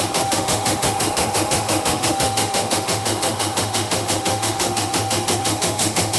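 CNY portable embroidery machine stitching, with a fast, even beat of needle strokes, several a second, over a steady motor whine. Its drive belt has been replaced to cure uneven belt tension that made it drag and knock, and it now runs evenly.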